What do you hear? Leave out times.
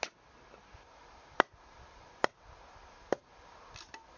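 A run of short, sharp knocks and clicks.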